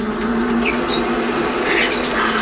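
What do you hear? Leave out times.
King cobra growling.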